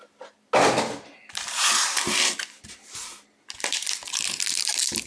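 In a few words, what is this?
card wrappers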